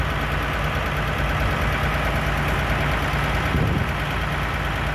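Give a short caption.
Case 1070 tractor's diesel engine idling steadily.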